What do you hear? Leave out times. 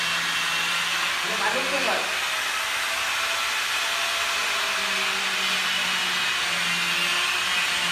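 Handheld electric angle grinder running and cutting into a piece of frozen, rock-hard fruit: a steady high grinding hiss over a motor hum that wavers as the disc bites.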